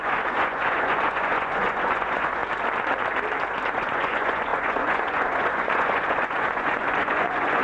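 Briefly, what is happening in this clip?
Large audience applauding, a dense, steady clapping of many hands.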